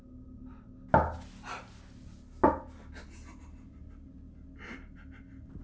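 Two loud, sharp thumps about a second and a half apart, with heavy, tense breathing between them, over a low steady hum.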